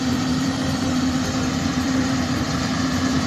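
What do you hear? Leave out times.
Yanmar rice combine harvester's diesel engine running steadily under load while it harvests and approaches.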